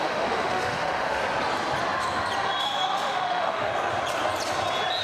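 Volleyball rally in a large gym hall: ball hits and knocks ring out over a steady din of voices from the hall, with several short high shoe squeaks on the hardwood floor.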